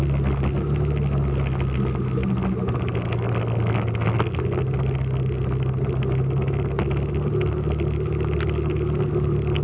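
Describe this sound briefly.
Motorcycle engine running steadily while riding.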